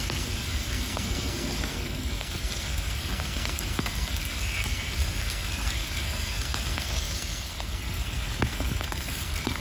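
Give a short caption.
Steady light rain falling on a pond's surface and the leaves around it, an even patter.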